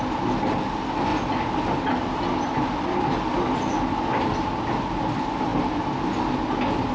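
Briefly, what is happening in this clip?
Running noise inside a moving passenger rail car: a steady rumble and hum from the wheels and track, with frequent short clicks and knocks scattered throughout.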